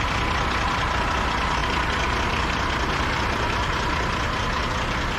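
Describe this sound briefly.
Semi-truck's heavy diesel engine idling steadily: a constant low drone with a faint steady whine above it.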